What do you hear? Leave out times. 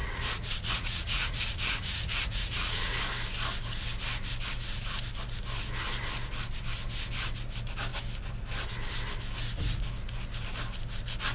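Ballpoint pen scratching rapidly across paper in quick sketching strokes, faint, over a low steady hum.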